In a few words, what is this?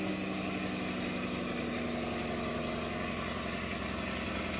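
car engine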